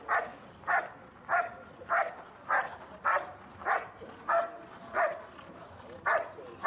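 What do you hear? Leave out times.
Protection dog barking at a helper hidden in the blind during the bark-and-hold exercise.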